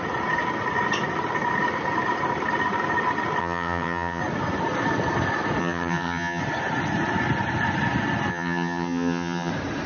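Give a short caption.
A machine running steadily.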